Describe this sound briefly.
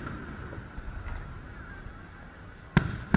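Aerial firework shells bursting overhead in a series of sharp bangs, often two in quick succession.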